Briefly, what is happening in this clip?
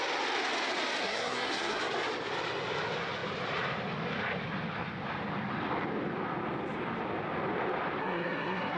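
Jet noise of MiG-29AS fighters, their twin Klimov RD-33 turbofans loud as they pass.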